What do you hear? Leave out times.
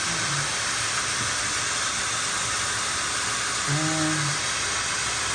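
Vacuum running steadily with an even rushing hiss, pushing air through the exhaust system so that leaks show up.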